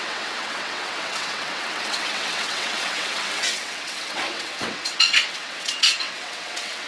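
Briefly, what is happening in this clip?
Steady sizzling of food frying in hot oil in a restaurant kitchen.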